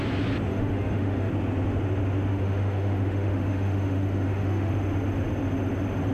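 Steady in-flight cabin drone of the Diamond DA-42NG's twin Austro turbodiesel engines and propellers: a constant low hum under an even hiss. A single short click comes just after the start.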